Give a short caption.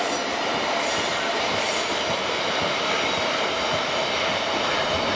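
Freight train wagons, open freight cars and empty car-transporter wagons, rolling past on the rails with a steady, loud rumble of wheels on track and a faint thin steady whine over it.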